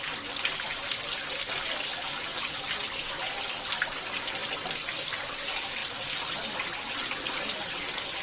Rue de Pourrenque, Fenouillet, France - passage of ecluse
passage of ecluse, water drop
Captation ZOOMH6